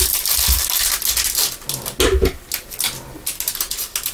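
Clear plastic wrapper on a stack of trading cards crackling in quick, irregular clicks as gloved hands peel it open, with a couple of soft knocks from handling.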